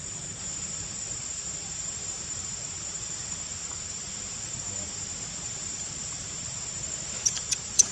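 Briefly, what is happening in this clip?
Steady, high-pitched insect chorus of crickets or cicadas, an unbroken buzz.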